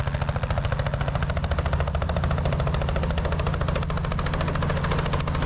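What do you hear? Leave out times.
Small two-bladed helicopter approaching low and descending toward a landing, its rotor beating in a loud, rapid, steady chop over a low engine drone.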